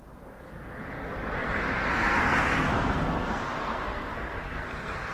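A vehicle passing on the road: a faint rush of road noise that swells to a peak about one and a half to two and a half seconds in, then eases off to a lower steady level.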